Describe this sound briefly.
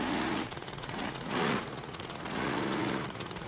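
Monster truck engine revving loudly in repeated bursts of throttle, its pitch rising and falling.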